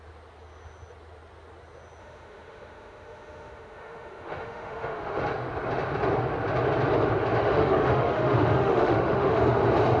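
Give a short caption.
Electric multiple-unit train crossing a steel girder railway bridge.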